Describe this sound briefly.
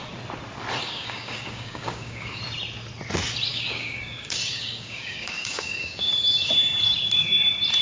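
Dry sticks and twigs being handled, broken and dropped onto a kindling pile: rustling and clattering with a handful of sharp snaps spread through. Birds sing in the background, with short clear whistled notes.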